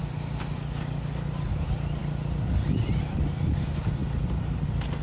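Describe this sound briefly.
Electric short-course RC trucks running on a dirt track: faint motor whines rising and falling over a steady low hum.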